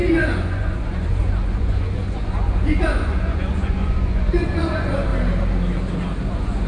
Ketagalan Blvd., Taipei City - In the back of the stage
In the back of the stage, Walking through the site in protest, People cheering, Nearby streets are packed with all the people participating in the protest, The number of people participating in protests over Half a million
Binaural recordings, Sony PCM D100 + Soundman OKM II